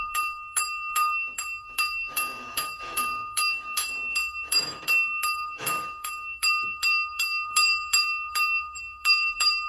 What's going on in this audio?
Sound effects > Other
Glass applause 9 (too many footsteps noise)
individual, FR-AV2, stemware, clinging, Rode, applause, Tascam, indoor, solo-crowd, wine-glass, person, XY, cling, single, glass, NT5